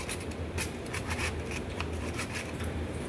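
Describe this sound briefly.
Quick, irregular scraping strokes of a small blade working around a sanitary waste pipe joint, cleaning it before epoxy is applied. A steady low hum runs underneath.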